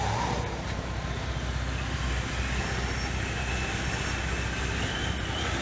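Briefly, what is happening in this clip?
Steady low rumble of vehicle traffic and engines on the street, with faint voices in the background.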